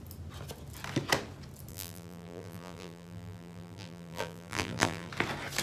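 Near quiet broken by faint, scattered clicks and rustles, which come closer together near the end.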